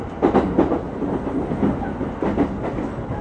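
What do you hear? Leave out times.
Interior sound of a JR Utsunomiya Line commuter train running between stations: a steady low rumble from inside the passenger car.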